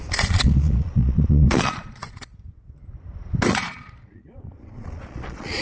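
Three shotgun blasts from a Winchester 1897 pump-action shotgun, spaced a second or two apart.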